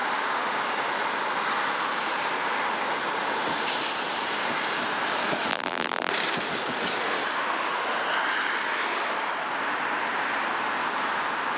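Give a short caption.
Busy city street with road traffic and Tatra T3 trams running on the street track, a steady mix of traffic and rail noise.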